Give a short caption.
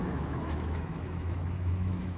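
A model railway diesel multiple unit running on the track.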